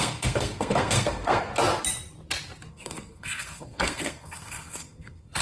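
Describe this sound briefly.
Paper, cardstock and craft tools being handled and moved about on a craft mat.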